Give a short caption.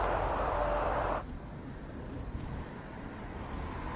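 Outdoor noise in several short cuts: wind rushing over the microphone of a moving bicycle rider.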